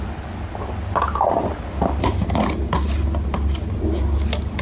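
A run of light clicks, taps and crinkles from small objects being handled on a tabletop, beginning about a second in, over a low steady hum.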